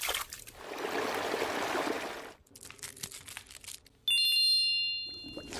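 A stretch of hiss and scattered clicks, then a bright bell-like ding about four seconds in that rings on and fades over about a second and a half.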